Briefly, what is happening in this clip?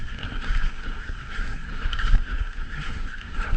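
Cross-country skate skiing on groomed snow.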